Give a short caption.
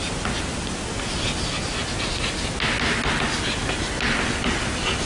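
Chalk on a chalkboard as a word is written and underlined: a run of sharp taps with short scratchy strokes between them.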